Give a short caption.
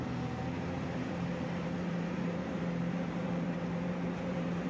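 Diesel engine of a long-reach demolition excavator running steadily close by, a constant loud engine drone while the machine works its grab.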